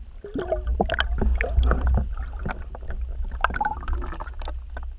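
Muffled underwater sound picked up by a camera held below the surface: a steady low rumble with scattered clicks and gurgles as the released bass swims away. It cuts off suddenly near the end.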